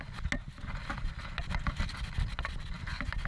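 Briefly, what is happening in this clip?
Scott Genius 740 full-suspension mountain bike ridden fast down a rough dirt trail: a constant clatter of sharp rattles and knocks from the bike and its handlebar mount over the bumps, over a steady low rumble of tyres on dirt.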